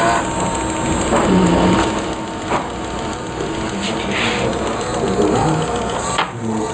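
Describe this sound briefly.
Small electric gear motors of a PLC-driven construction-kit robot arm whirring as the arm moves.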